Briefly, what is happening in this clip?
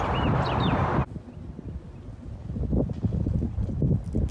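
A flock of small birds chirping in bare trees: many short, high calls over a dense steady background.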